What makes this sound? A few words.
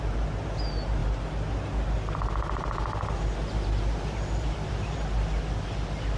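outdoor ambience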